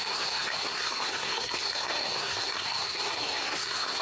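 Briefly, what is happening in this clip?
Stream water trickling and rushing over rocks, with a steady high drone of night insects throughout.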